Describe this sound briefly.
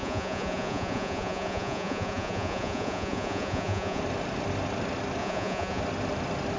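Steady engine and airflow noise from a Boeing 737 full flight simulator's sound system on a single-engine approach, a constant hum with a few fixed tones.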